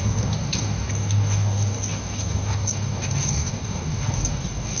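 A Toy Manchester Terrier and a Labradoodle play-fighting, making dog play noises, over a steady low hum and scattered faint high ticks.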